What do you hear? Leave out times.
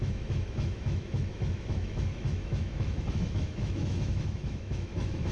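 Passenger train running along the track, heard from inside the coach at an open door: a loud, steady rumble of wheels on the rails with dense rattling clicks.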